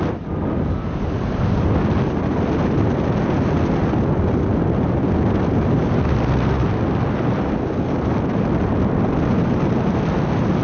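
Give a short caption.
Steady, loud wind noise from airflow buffeting an action camera's microphone during paragliding flight.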